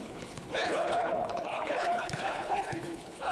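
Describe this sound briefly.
Men's voices calling out to one another during a football game on artificial turf, with several sharp thuds of the ball being kicked.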